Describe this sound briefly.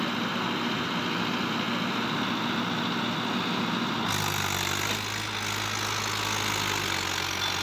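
Swaraj 843 XM tractor's three-cylinder diesel engine running steadily under heavy load as it strains to drag a loaded trolley out of mud.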